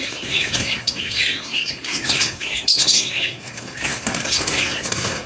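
Caged pet birds flapping their wings in a flurry against the wire, with scattered short high chirps; the birds are agitated by a hand at the cage.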